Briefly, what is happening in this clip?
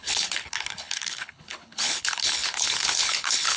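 Crumpled plastic pressed and dabbed rapidly against wet spray paint on a board, a quick crinkling patter.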